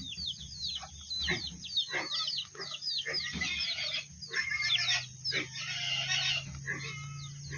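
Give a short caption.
Outdoor morning bird chorus: many birds chirping rapidly in short falling notes, with domestic chickens clucking among them.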